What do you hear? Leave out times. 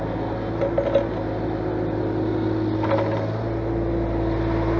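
Sunward SWE18UB mini excavator's diesel engine running steadily under the hydraulics as the boom swings.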